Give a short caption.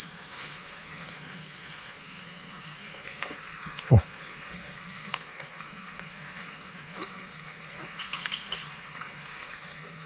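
Steady high-pitched insect drone.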